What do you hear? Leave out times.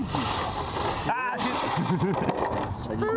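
A small RC scale truck driving over snow, heard as a steady rushing noise, with people whooping and laughing over it.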